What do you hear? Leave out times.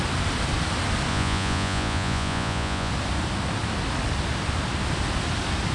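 Water pouring over a weir: a steady, unbroken rushing noise with a deep low rumble beneath.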